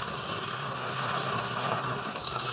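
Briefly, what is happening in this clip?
Scroll saw running, its fine No. 3 blade cutting through a stack of soft wood and plywood backing.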